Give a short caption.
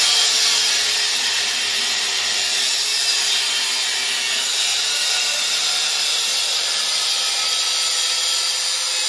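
Power grinder grinding a cab mount spacer, its motor pitch sagging and recovering as it bites.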